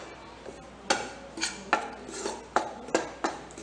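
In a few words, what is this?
spatula and pan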